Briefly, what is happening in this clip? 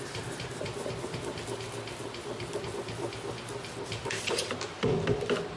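Round ink-blending tool rubbed in circles over card stock, making a steady soft swishing.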